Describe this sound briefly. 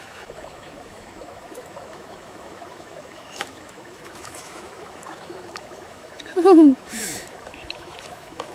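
Shallow stream trickling steadily, with small wet clicks and squelches from hands working through freshwater mussel flesh and shells.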